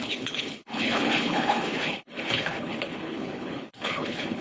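Frying in a wok: oil sizzling and a spatula scraping and tapping the pan, with a few sharp clicks. The sound comes in short stretches, each cut off abruptly by a brief drop to silence.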